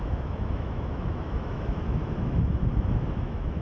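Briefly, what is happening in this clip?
Wind buffeting the microphone of a camera carried on a paraglider in flight: a steady, gusty low rumble.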